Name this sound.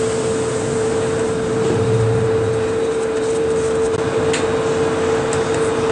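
hum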